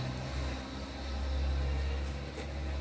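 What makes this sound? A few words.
vehicle engine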